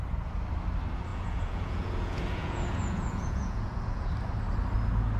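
Outdoor background noise: a steady low rumble, with a swell of hiss around the middle, and a few short, high, falling bird chirps, three of them in quick succession near the middle.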